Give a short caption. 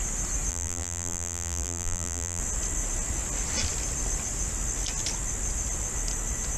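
Steady, high-pitched chorus of insects at dusk, a fast even trilling that runs on without a break.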